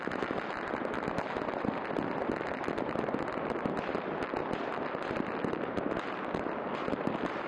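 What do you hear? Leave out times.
Fireworks and firecrackers going off all over a city at once: a dense, unbroken crackle of countless overlapping bangs.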